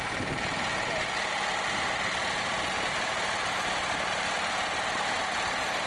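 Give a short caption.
Small garden tractor engine running steadily as the tractor slowly tows a loaded trailer.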